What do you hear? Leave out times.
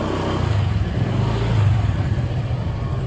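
Honda Click 125 scooter's single-cylinder engine running at low speed.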